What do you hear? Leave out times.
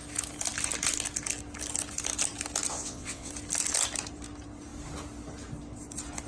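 Foil Pokémon booster pack wrappers crinkling and tearing as they are opened by hand, in two stretches of sharp rustling with a short lull between.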